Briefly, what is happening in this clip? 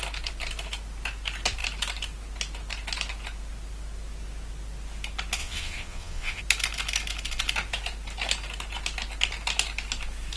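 Typing on a computer keyboard: bursts of rapid key clicks.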